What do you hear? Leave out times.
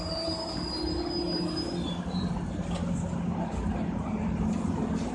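Metro-North passenger coaches rolling slowly past as the train brakes to a stop, over a steady low hum.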